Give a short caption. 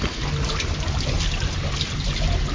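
Water trickling and pouring steadily from a pipe onto a small wooden waterwheel and into its stone channel.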